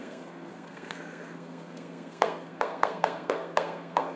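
Chalk striking a chalkboard as letters are written: a quick run of about seven sharp taps in under two seconds, starting a little past halfway.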